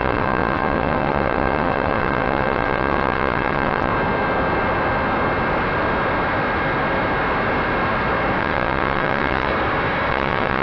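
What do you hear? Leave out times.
Wing-mounted propeller and motor of a radio-controlled model airplane running steadily in flight, a constant whine at unchanging pitch over heavy wind rush on the onboard microphone.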